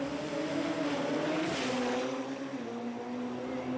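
Turbocharged Toyota 3RZ inline-four drag car making a pass down the strip at high rpm. The engine note is loud and fairly steady, with a small drop in pitch about two and a half seconds in.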